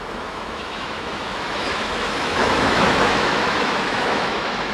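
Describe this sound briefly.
Concrete deck and rubble collapsing and sliding down as a CAT 374F UHD demolition excavator pulls the structure apart.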